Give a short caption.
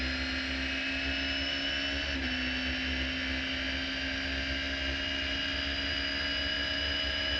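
Radical SR3-RSX race car's engine running hard, heard from the open cockpit over a heavy low rumble of wind and road noise. Its pitch changes sharply at a handful of gear changes.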